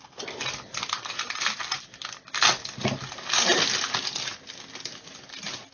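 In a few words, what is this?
foil wrapper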